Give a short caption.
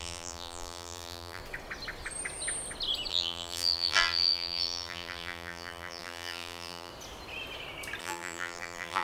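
Wild birds chirping and trilling on and off in the background, with a few sharp knocks and clicks scattered through.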